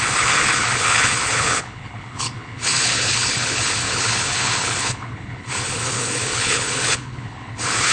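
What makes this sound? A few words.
airbrush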